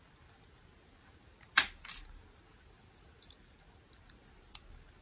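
Small metallic clicks of a lock pick and tension wrench working the pins of Harry Bow's Chicane challenge lock, fitted with rattlesnake security pins: a louder double click about one and a half seconds in, then a few fainter clicks.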